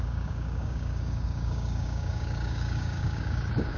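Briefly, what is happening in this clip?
Fire engine's engine running with a steady low rumble.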